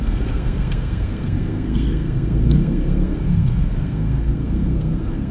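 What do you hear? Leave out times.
A low, steady rumble throughout.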